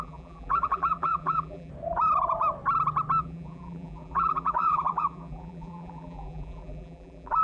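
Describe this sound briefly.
Zebra dove cooing.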